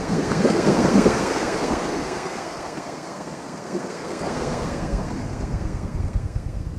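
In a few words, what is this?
waves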